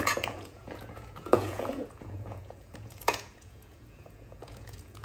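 Metal ladle stirring mutton soup in an aluminium pot as it comes to a boil: liquid sloshing with a few sharp clinks of the ladle against the pot, the loudest about a second in and another just past halfway.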